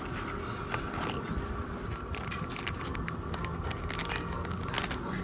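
Small clicks and crinkles of plastic-wrapped card product packs being handled on metal display hooks, getting busier in the second half, over a faint steady hum.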